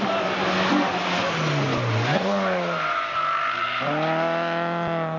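Peugeot 106 rally car taking a bend at speed. The engine note drops as it slows for the corner, with a quick blip about two seconds in, then climbs again as it accelerates out and holds at high revs.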